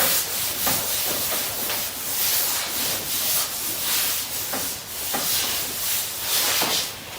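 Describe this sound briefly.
Cloth duster wiping a whiteboard: a faint, uneven swishing rub in repeated strokes.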